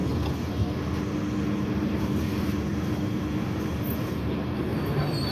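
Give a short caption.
Irisbus Citelis city bus heard from inside the passenger cabin while moving: a steady low engine hum.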